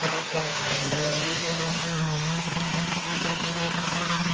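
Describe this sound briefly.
Modified Suzuki Samurai off-road trial vehicle's engine held at high revs under full load, climbing a steep dirt slope with its wheels spinning and throwing dirt.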